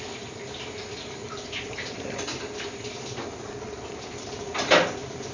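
Gas-fired tandoor burning with a steady rushing hiss and a low hum, with a few faint clicks. About four and a half seconds in there is one short, sharp knock, the loudest sound.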